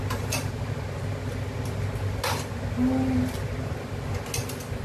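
Steady low hum of a running appliance or fan in a small room, with a few light clicks and knocks of kitchen handling, the sharpest about two and a half seconds in.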